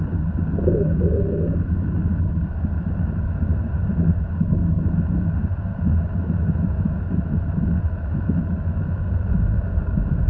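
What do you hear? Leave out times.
Diesel locomotives of a Portland and Western freight train running toward the listener, a steady low engine rumble that grows slightly louder as the train draws near.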